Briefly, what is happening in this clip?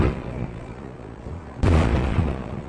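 Aerial fireworks shells bursting overhead, each boom echoing and rumbling away.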